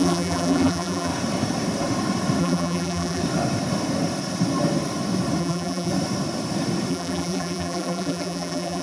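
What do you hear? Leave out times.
Model trains running on the layout track, with wheels rolling over the rails and the motor running.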